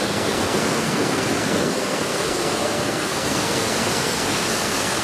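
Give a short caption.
Thousands of matches set into a wall burning together as one large blaze: a steady, loud rushing hiss of flame.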